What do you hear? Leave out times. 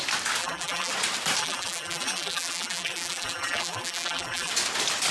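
Hail storm.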